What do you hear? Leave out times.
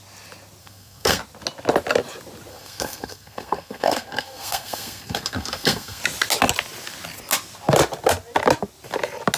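Irregular clicks, knocks and crinkly rustles of things being handled close to a phone's microphone.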